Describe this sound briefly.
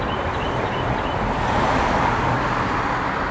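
Steady road-traffic hum.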